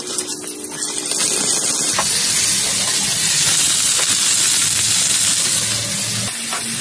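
Chicken cocktail sausages sizzling in hot oil in a frying pan; the sizzle grows much louder about two seconds in and stays strong.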